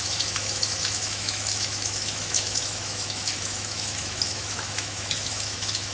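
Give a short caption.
Sliced onions frying in hot oil in a cast-iron karahi, a steady sizzle with scattered small pops and crackles.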